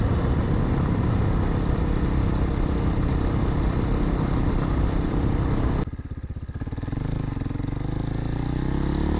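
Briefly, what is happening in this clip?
2023 RPS Hawk-X 250 dual-sport motorcycle's single-cylinder engine running under way, heard from the rider's seat.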